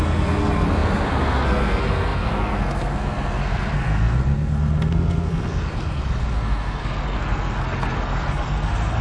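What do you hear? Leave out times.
Car cabin noise in slow stop-and-go highway traffic. The engine's low hum rises in pitch several times as the car pulls forward, over a steady rush of road noise.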